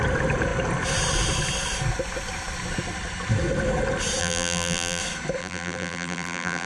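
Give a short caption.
Scuba diver breathing underwater through a regulator.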